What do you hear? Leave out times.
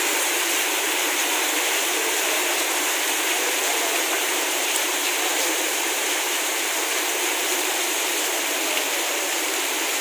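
Heavy rain pouring down steadily on water-covered ground, an even hiss that does not let up.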